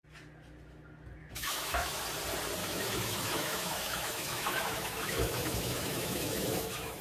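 Water running and splashing in a stainless steel kitchen sink while a pot of soaked pork backbones is rinsed and tipped out. It starts about a second in, with a couple of knocks of the pot against the sink.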